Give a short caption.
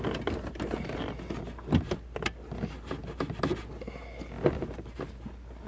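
Metal intermediate steering shaft being worked by hand down through the rubber firewall boot: irregular clicks, knocks and rubbing scrapes as it is pushed through.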